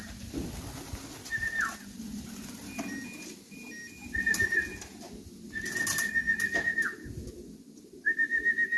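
A person whistling to call returning racing pigeons down to the loft: about five whistles at one high pitch, each held and then dropping quickly at its end, the longer ones warbling. Pigeons coo low underneath.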